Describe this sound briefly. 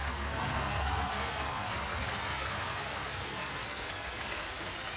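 Steady rain falling on a garden, an even patter and hiss.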